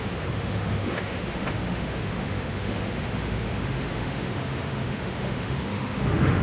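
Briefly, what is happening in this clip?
City street ambience.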